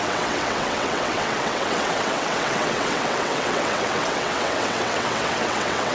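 Trout stream rushing over a rocky riffle: a steady, even rush of flowing water.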